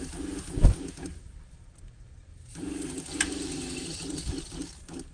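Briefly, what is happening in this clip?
Gasland portable tankless propane water heater trying to light.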